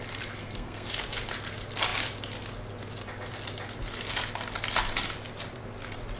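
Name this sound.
card pack wrapper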